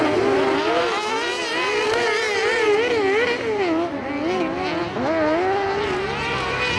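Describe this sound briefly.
Several kart cross buggies racing on a dirt track, their engines revving up and down over one another as they brake and accelerate through the corners.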